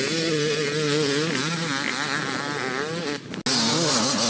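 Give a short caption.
Enduro motorcycle engines revving, their pitch rising and falling as the bikes ride.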